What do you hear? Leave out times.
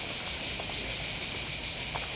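A dense chorus of singing insects, which the uploader calls crickets, keeps up a steady high-pitched drone.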